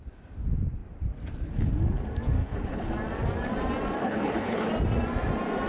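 Cyrusher Kommoda fat-tyre e-bike's 750-watt rear hub motor whining, the whine rising steadily in pitch as the bike picks up speed, over wind buffeting the microphone. A single knock about five seconds in.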